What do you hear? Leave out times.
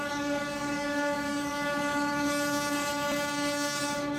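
Diesel locomotive of a local passenger train sounding a long horn blast as it approaches, its engine noise swelling as it runs close past.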